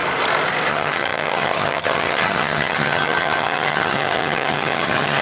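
Bicycle rolling over brick paving: steady tyre and rattle noise with light metallic jingling.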